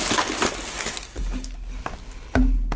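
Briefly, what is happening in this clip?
Sealed trading card boxes being handled and opened by hand: cardboard and plastic wrapper tearing and crinkling in a string of short rustles and taps.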